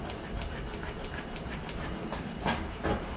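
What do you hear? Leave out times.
Hand-scraping sludge out of a flooded manure pit beneath a pig farrowing crate.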